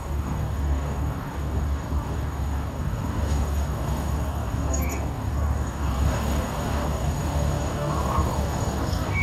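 Street traffic: a steady low rumble of vehicle engines, swelling for a few seconds about two-thirds of the way through as traffic passes.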